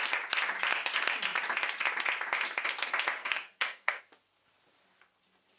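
Audience applauding, thinning out about three and a half seconds in, with a couple of last claps before it stops.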